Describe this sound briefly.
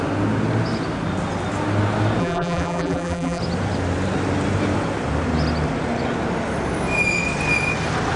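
Street traffic: car and bus engines running and passing close by.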